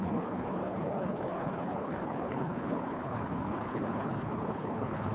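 Steady rushing noise of a car on the move, tyres and engine running evenly with no change in level.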